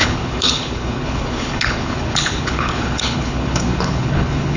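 Eating sauced chicken wings: scattered wet smacks and sharp clicks of chewing and of fingers working the wings, about seven in five seconds, over a low steady background hum.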